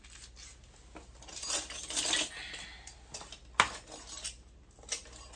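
Metal doorknobs and door hardware clinking and clattering against each other as they are handled in a cardboard box, in scattered short knocks with one sharper clank about three and a half seconds in.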